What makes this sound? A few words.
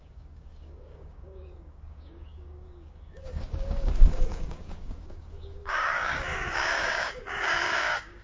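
crow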